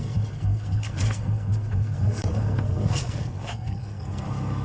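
Motorcycle tricycle engine idling with a low, pulsing note and a few light clicks. Near the end it turns to a steadier drone.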